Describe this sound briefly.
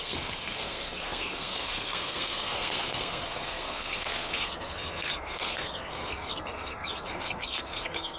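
Forest ambience: a steady high-pitched insect drone.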